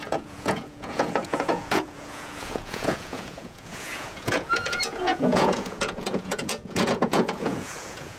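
Busy clatter of knocks and clicks from gear and tableware being handled and set down, falling away to a quieter low rumble near the end.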